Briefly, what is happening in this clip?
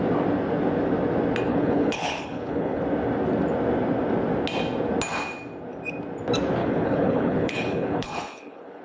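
Hammer striking a hand punch into a hot mild-steel tab on an anvil: sharp metallic blows with a short ring, mostly in pairs.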